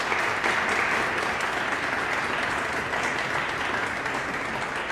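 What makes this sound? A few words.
audience applause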